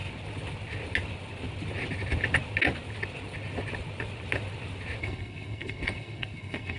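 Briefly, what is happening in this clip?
Hobby knife blade cutting and scraping the edge of a small PVC plastic part: scattered sharp clicks and ticks.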